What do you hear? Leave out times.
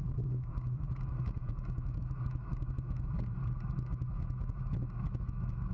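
Steady wind noise buffeting a handlebar-mounted GoPro on a road bike riding at about 24 mph, with road rattle from the bike on asphalt.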